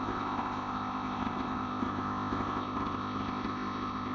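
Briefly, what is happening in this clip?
Go-kart engine running under way, its pitch slowly rising and falling as the kart speeds up and slows again.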